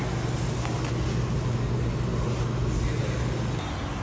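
Steady low hum of a vehicle engine running, over general street traffic noise; the hum drops away shortly before the end.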